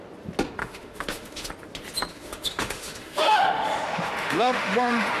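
A table tennis rally: the ball clicking off bats and table about three or four times a second for a couple of seconds. It ends in a sudden burst of crowd cheering and applause when the point is won.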